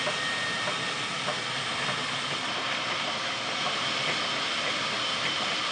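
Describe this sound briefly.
Large belt-driven sawmill band saw cutting lengthwise through a mango log: a loud, steady hiss of the blade in the wood over the running machine, with a faint constant high whine.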